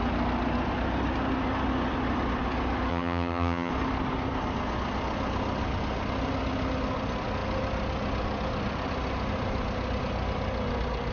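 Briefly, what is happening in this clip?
A 1942 Fordson Model N's 4.4-litre four-cylinder petrol/TVO engine running steadily under load while the tractor pulls a two-furrow trailed plough through the soil.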